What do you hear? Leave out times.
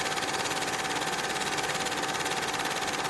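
Steady mechanical whirring with a constant high whine above it, unchanging and without separate knocks or puffs.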